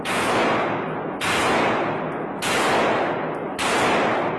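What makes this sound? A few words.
gunshot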